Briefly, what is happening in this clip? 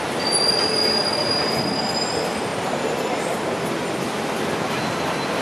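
Steel wheels of a rail vehicle squealing on the track.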